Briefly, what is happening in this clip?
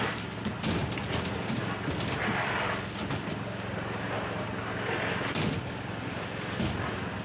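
A small engine running steadily throughout, with a few sharp knocks of a concrete bucket being handled over the steel rebar.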